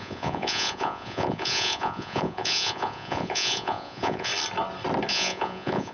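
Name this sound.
ratchet wrench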